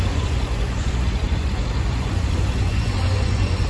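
2008 Orion VII NG hybrid-electric city bus running at a stop, a steady low engine hum that weakens for a couple of seconds and then comes back.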